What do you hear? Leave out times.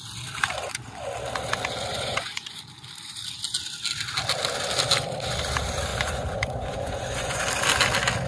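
Small RC rock crawler driving over loose gravel, its tyres crunching and scraping with many small clicks, rising and falling as it moves.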